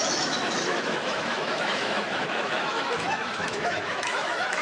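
Studio audience laughing, a long, sustained wave of laughter that fills the whole stretch.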